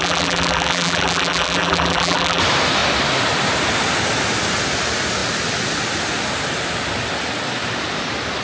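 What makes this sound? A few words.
water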